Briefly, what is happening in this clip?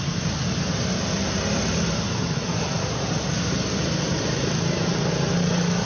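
A motor vehicle engine running steadily, a low hum under a broad noisy wash.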